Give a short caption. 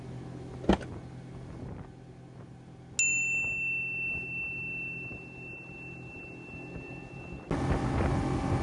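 Speed boat's outboard engine running at speed, a loud steady low drone with pulsing.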